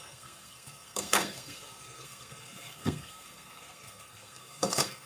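Crabs and their shells knocking against a metal wok as they are handled in it: two quick knocks about a second in, one at about three seconds and another pair near the end, over a faint steady hiss.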